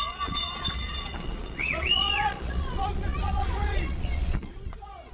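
Raised voices shouting from below, heard over a steady low wind rumble on the camera's microphone, with a few sharp clicks and knocks.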